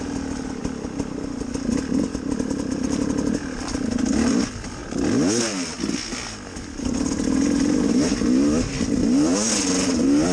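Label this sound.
motorcycle engine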